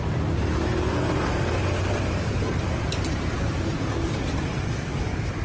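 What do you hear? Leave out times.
Steady rumble of street traffic.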